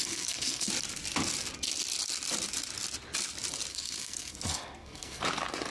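Clear plastic wrap crinkling as a film-wrapped stereo unit is handled and turned around on a metal shelf, with a dull knock about three-quarters of the way through.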